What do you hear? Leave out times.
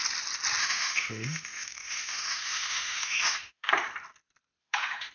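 Thin clear plastic wrapping crinkling as it is pulled off a juicer's power cord.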